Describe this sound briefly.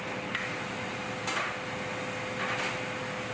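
Steady rush of kitchen ventilation with a constant hum, over which a metal spoon clicks and taps against a stainless-steel ring mould while tuna tartare is pressed into it, in scattered light knocks.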